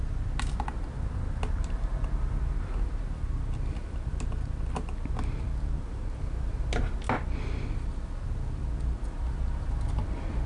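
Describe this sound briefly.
Scattered small clicks and ticks of a precision screwdriver working out the screws that hold a laptop hard drive in place.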